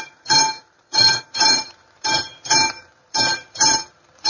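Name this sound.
crossing bell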